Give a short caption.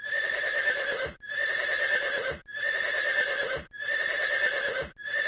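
A horse neighing.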